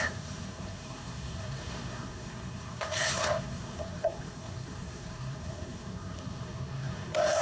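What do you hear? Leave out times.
Oil sizzling in a frying pan as a metal spatula stirs and scrapes fermented soybeans and shredded ginger, with many quick scrapes and taps.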